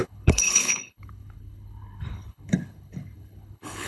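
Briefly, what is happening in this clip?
Kitchen handling sounds in short separate bursts: scraping, clinking and crunching noise.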